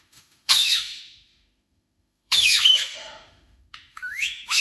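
Rose-ringed parakeets (Indian ringnecks) calling: a string of short, loud calls that slide up and down in pitch, with quiet gaps between them and a quick cluster of calls near the end.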